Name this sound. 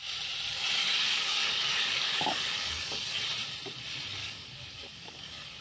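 frying vegetables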